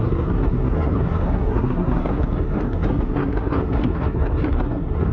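Wind buffeting the microphone of a camera on a moving road bike riding into a headwind: a loud, steady rumble with frequent short crackles.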